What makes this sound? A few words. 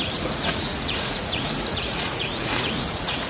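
forest ambience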